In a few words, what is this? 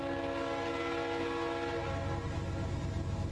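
train horn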